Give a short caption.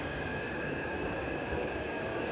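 Taipei Metro high-capacity steel-wheel train pulling away from the platform and picking up speed.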